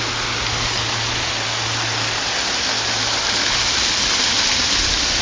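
Steady rushing of flowing river water, with a low steady hum underneath.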